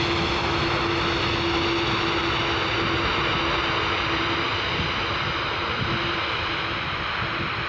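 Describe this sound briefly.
Boeing 747-400's four GE CF6-80C2 turbofans during landing, touchdown and rollout, the jet roar growing louder as the airliner comes down and passes.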